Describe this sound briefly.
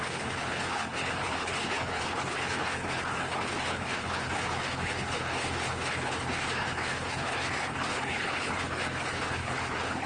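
Engine-driven sugar cane crushing mill running: a steady engine hum under the clatter of its open cast-iron gears while cane is fed through the rollers.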